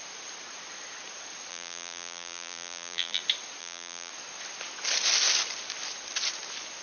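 Steady, high-pitched chirring of insects such as crickets. A few faint ticks sound a little after three seconds, and a short rustle about five seconds in.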